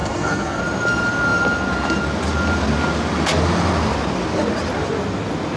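Street traffic and van engines running, with a faint steady high whine through the first half and a sharp knock about three and a half seconds in.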